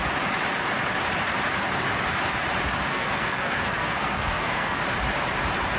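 Steady rain falling, an even hiss with no separate drops or knocks standing out.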